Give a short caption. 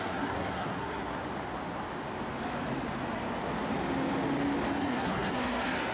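Busy city street traffic: a steady wash of passing cars and engines.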